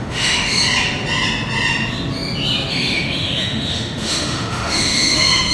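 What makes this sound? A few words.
bird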